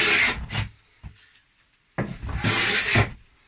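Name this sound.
hand plane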